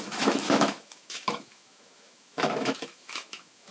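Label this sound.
plastic toys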